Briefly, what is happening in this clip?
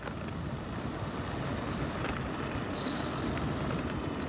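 Whine of the ARRMA Granite Voltage RC monster truck's 20T brushed electric motor and gears, gliding up and down in pitch with the throttle, over a heavy low rumble of the tyres on rough concrete, heard from a camera riding on the truck.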